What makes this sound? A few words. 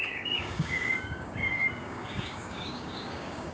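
songbird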